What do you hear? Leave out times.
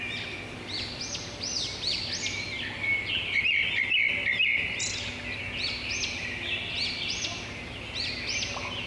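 A songbird singing.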